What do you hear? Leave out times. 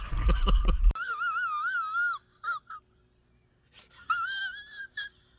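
A man's high, quivering, wheezy whimpering cry in two stretches, dropped in as a meme clip. Before and after it, wind rumble on the microphone of an outdoor action camera.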